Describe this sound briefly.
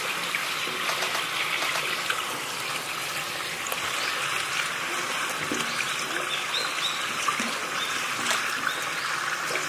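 Steady trickle of running water, like a small stream or inflow feeding an otter pool.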